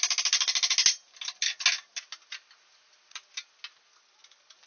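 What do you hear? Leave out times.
Woodworking noise while building pallet shelves: two long stretches of dense rasping noise, with scattered sharp knocks and clicks of wood and bar clamps between them.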